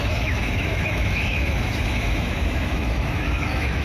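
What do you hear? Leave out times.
A steady low rumble, with birds chirping now and then over it.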